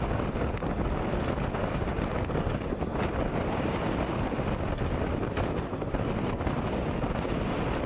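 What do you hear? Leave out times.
Wind rushing across the microphone on the open deck of a ferry under way, a loud, steady rush of noise.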